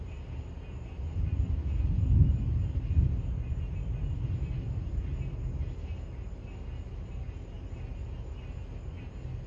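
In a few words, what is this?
thunder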